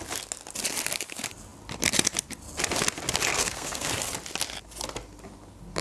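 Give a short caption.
Paper food wrappers, a paper takeaway bag and cardboard burger boxes crinkling and rustling as McDonald's food is unpacked, in irregular bursts with brief lulls.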